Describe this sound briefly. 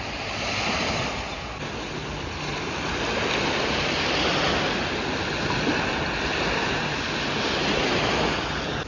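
Small sea waves washing onto a sandy beach.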